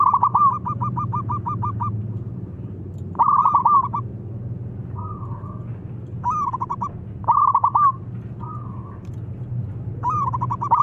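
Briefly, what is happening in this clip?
Zebra dove cooing.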